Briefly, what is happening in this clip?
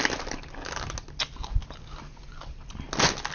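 A person chewing crunchy, rigid potato chips.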